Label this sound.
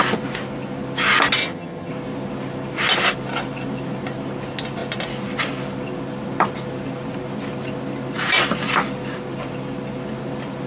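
knife chopping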